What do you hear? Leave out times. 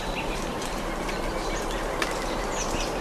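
Dawn outdoor ambience: birds chirping and calling over a steady rushing noise, with a few small clicks.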